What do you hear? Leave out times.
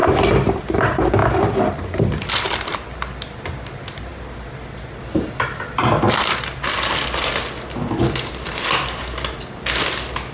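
Plastic food packet crinkling and rustling in several bursts as it is handled and opened, with scattered knocks and clicks of objects set down on a table.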